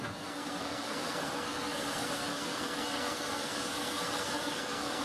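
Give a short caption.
Caterpillar 320C hydraulic excavator working: its diesel engine runs steadily at working speed under a constant hum.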